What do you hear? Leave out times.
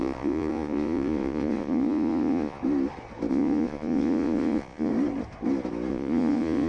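2022 GASGAS EC250 two-stroke dirt bike engine worked hard on and off the throttle, its note rising and falling with many short cuts between bursts of revs.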